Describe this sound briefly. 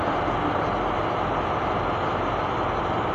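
Diesel engines of two DB Class 218 diesel-hydraulic locomotives running steadily, with a low even rumble.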